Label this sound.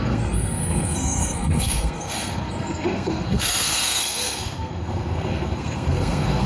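garbage truck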